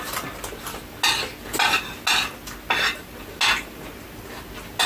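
Forks and spoons clinking and scraping against plates during a meal: about six separate sharp clinks spread over the few seconds.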